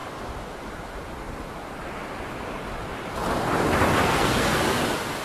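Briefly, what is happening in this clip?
Ocean surf: waves breaking and washing in, in slow swells of rushing noise.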